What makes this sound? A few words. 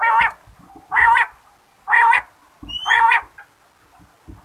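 quail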